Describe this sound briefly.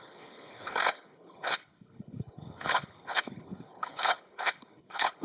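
Metallic clicks and clacks from a UTS-15 bullpup pump shotgun's action being worked by hand.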